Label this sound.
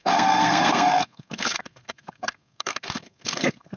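sewing machine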